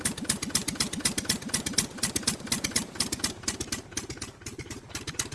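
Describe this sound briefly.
Aircraft piston engine running steadily, a fast even stream of firing pulses.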